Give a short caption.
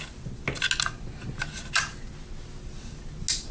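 Irregular light clicks and taps, a dozen or so.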